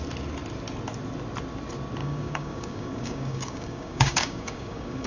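Pry pick worked under the edge of a cracked iPad 6 digitizer, lifting the glass from its adhesive: scattered small clicks and crackles, with a louder cluster of clicks about two-thirds of the way through.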